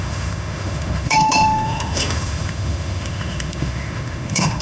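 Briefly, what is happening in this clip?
Metal serving spoon clinking against the rims of a steel wok and an aluminium pressure cooker while curry is ladled from one to the other: a few sharp clinks with a short ring, two of them quick double taps.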